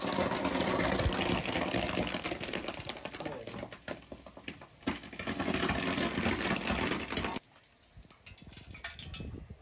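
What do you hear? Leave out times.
Large aluminium pot of rice on hot coals hissing and bubbling with steam and boiling water as its lid is lifted off.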